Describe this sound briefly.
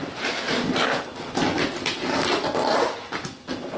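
Cardboard box being opened by hand: the flaps scrape, rustle and flex as they are worked loose and pulled back, with a few sharp knocks of cardboard against cardboard.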